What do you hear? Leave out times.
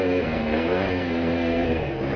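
Dirt bike engine running close by, its pitch rising and falling over and over as the throttle opens and closes on a trail ride.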